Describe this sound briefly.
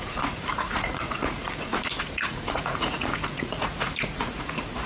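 Close-miked eating sounds: crisp crunching bites and chewing of pickled yellow radish.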